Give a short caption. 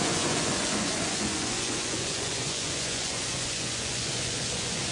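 Museum railway train running past: a steady rushing noise.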